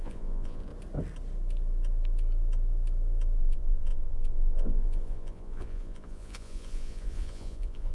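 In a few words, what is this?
vehicle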